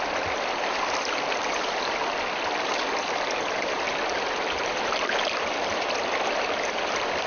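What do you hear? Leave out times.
Shallow river water running over a gravel and stone bed, a steady even rush.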